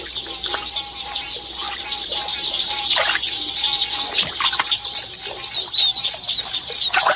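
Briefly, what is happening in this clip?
Night chorus of swamp frogs: a steady high-pitched trill runs throughout.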